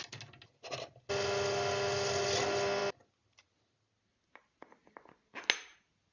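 Benchtop drill press running with a steady whine for about two seconds, then cutting off abruptly. After that come a few light clicks and taps from handling a wooden block, with one sharper click near the end.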